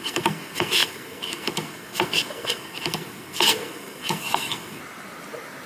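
Wooden spatula stirring melted hard wax in a metal wax-warmer pot, knocking and scraping against the pot in sharp, irregular clicks.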